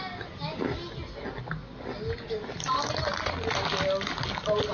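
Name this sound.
plastic wrapper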